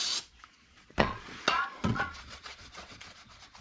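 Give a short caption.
Hand rubbing and scraping on a part at the bench. It opens with a short loud hiss.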